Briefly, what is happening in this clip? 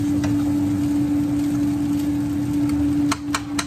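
Wooden spatula stirring and scraping fried rice in a nonstick frying pan over a gas burner, over a steady hum.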